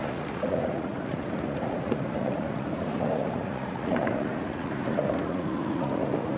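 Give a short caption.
Wind on the microphone and water moving around a small boat, over a steady hum.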